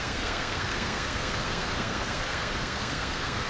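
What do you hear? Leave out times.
Steady rain falling, an even, unbroken hiss of rainfall that neither builds nor eases.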